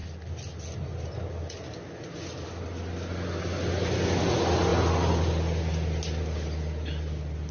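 Road traffic on a main road: a steady low engine hum, with a passing vehicle that swells to its loudest about five seconds in and then fades.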